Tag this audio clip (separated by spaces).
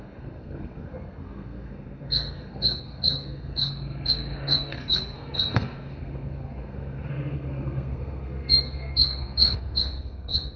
Bengaluru chirping squirrel